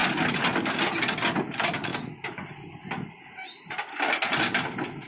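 JCB 3DX backhoe loader's diesel engine running under load while the backhoe arm works, the noise surging louder at the start and again near the end.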